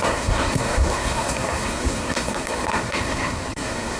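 Irregular small clicks and knocks of handling, with a few soft low thumps in the first second and a sharp click about three seconds in.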